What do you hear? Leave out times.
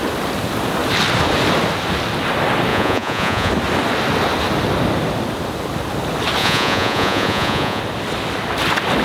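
Ocean waves washing onto a sandy shore.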